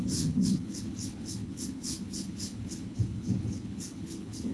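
RazoRock Wunderbar safety razor cutting stubble on the second pass: a faint, quick run of short scratching strokes, about five a second. It is the sound of short, stiff stubble meeting the blade edge.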